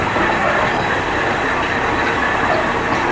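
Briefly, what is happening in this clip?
Passenger train rolling through a rail yard, heard from an open carriage window: a steady running noise of wheels on rails.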